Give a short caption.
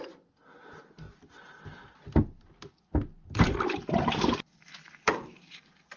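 Metal tools and parts clanking and scraping in irregular bursts, with short pauses between.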